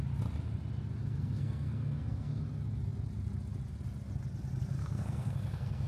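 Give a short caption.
Harley-Davidson V-twin motorcycle engine running with a loud, deep, pulsing low note, as a touring bike rides past.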